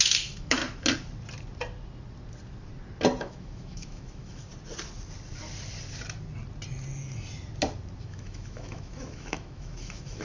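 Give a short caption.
Hard plastic packaging being handled: a clear plastic display cover and an action camera in its clear waterproof housing are pulled off their base and set down, giving a few sharp plastic clicks and knocks.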